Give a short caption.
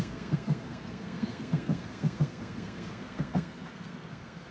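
Metro-North commuter train running past the platform and pulling away. Its wheels click rhythmically over the rail joints under a steady rumble.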